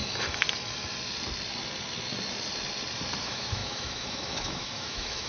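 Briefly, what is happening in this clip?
K'nex roller coaster's motor and gearbox driving the lift, running with a steady high whir and scattered sharp clicks.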